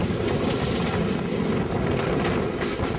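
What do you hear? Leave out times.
Locomotive-hauled passenger train coaches running at speed, a continuous rumble of wheels on rails, heard from an open coach window.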